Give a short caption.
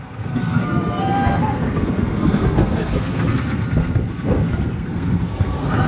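Steel roller coaster train running fast along its track, a continuous rumble of the wheels under heavy wind buffeting on the microphone.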